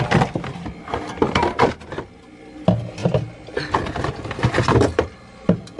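Soda cans and cardboard can cartons being shifted about on a refrigerator's wire shelves, making a string of knocks and clinks.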